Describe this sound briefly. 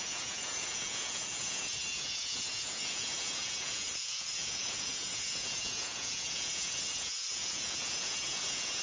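Electric angle grinder with an abrasive disc grinding a steel adjustable wrench, a steady grinding noise that eases off briefly several times as the disc is lifted.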